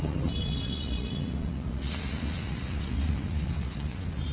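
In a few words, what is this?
griddle sizzle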